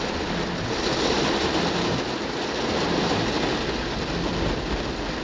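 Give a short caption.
Heavy rain on a car, heard from inside the cabin as a steady rush, with traffic hissing through water on the road.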